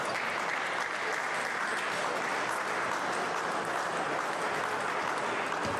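Spectators applauding: a steady patter of many hands clapping that fades near the end.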